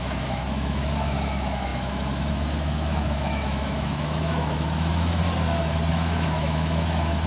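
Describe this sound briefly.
Jeep engine running steadily while driving along a dirt track, heard from inside the vehicle.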